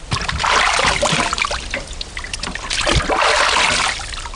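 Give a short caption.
Bathwater splashing and trickling in a bathtub as a person washes, lifting water over her arms in several separate bursts.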